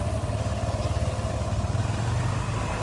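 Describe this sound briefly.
A motor vehicle engine running steadily with a low hum.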